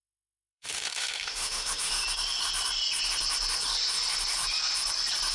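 Nature ambience of insects chirring steadily in a pulsing rhythm, with a faint bird chirp, starting after a moment of silence. A few quick clicks come just as it begins.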